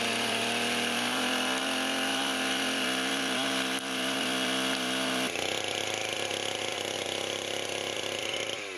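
Two-stroke chainsaw running steadily under load as it cuts lengthwise into a log. The engine note shifts about two-thirds of the way through, then drops near the end as the throttle eases off.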